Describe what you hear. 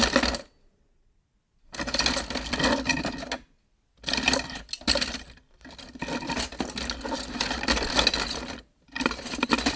Sound effects > Objects / House appliances
Rummaging and handling kitchen utensils in a kitchen draw.